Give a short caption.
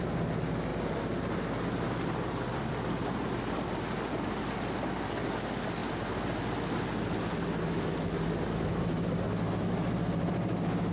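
Motor boat underway at speed: the engine's steady low drone under a constant rush of wind and water.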